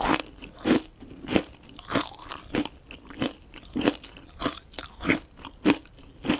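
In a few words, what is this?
chewing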